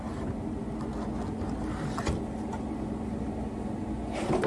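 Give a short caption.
Kitchen handling noises: scattered knocks and clicks as a refrigerator door is opened and a plastic cake container is handled.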